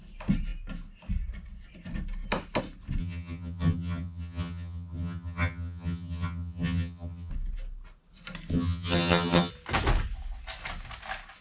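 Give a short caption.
Irregular knocks, clunks and clicks of hands handling wood and hardware inside a wooden plank box.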